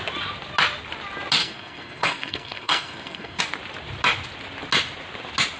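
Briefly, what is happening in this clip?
Machete chopping into camachile branches.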